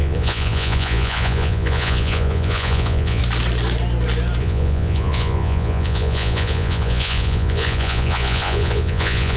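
Foil wrapper of a Topps Chrome baseball card pack crinkling with quick, irregular crackles as it is peeled open by hand.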